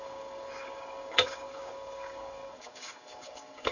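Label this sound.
spray can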